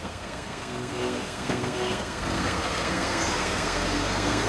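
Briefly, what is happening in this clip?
Hino flatbed car-carrier truck driving slowly past.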